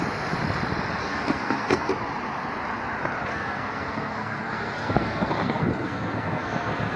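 Road traffic: cars driving by, a steady rush of tyres and engines, with a couple of sharp clicks about one and a half seconds in.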